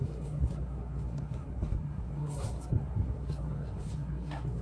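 A steady low hum, with faint soft taps and plastic rustles from a gloved hand dropping crumbled cheese onto raw dough.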